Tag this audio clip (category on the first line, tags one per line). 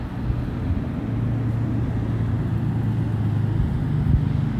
Sound effects > Vehicles
auto
car
city
field-recording
street
traffic